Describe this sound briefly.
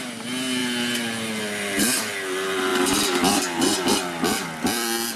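Dirt bike engine revving as it is ridden, its pitch rising and falling over and over with the throttle.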